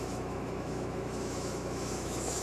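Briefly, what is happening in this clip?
Steady machine hum made of several constant tones, such as a running appliance or fan gives. Light handling rustle and footsteps come and go over it.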